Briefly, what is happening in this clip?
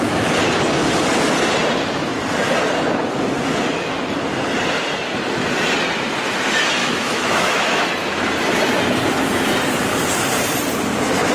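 Loud, steady rumble of a Florida East Coast Railway freight train's double-stack container well cars rolling past close by, the steel wheels clicking in a repeating clickety-clack.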